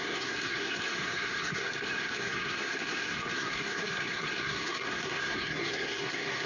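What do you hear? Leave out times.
Armitage Shanks Kensington toilet cistern refilling, water hissing steadily through the fill valve as it runs in, with a couple of light knocks.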